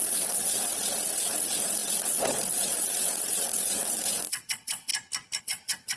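A steady hiss with two sharp clicks, then a fast, even run of ticks, about five a second, starting about four seconds in.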